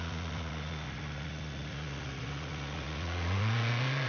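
Suzuki GSX-R1100 inline-four held at steady revs on the drag strip start line. About three and a half seconds in, the revs climb sharply and the engine gets louder as the bike launches.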